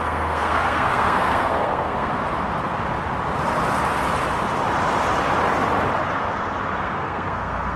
Radargatan, Uppsala, Švédsko - pedestrian bridge over highway, Uppsala
gray sounds of cars passing below. very mediocre.
recorded with H2n, 2CH, handheld